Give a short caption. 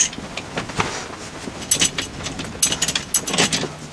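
Scattered clicks, taps and rattles of a metal scissor-arm microphone boom stand being handled and swung into position.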